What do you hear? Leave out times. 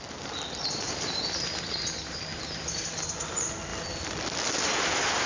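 Woodland birds singing in the morning, short high chirps over a faint outdoor hiss, fading in from silence.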